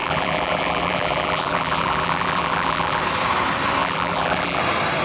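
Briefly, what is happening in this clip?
Plumber's gas blowtorch burning, the flame giving a steady rushing noise.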